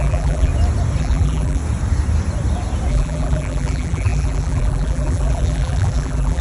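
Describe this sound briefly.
Park ambience: wind rumbling on the microphone, with birds chirping faintly.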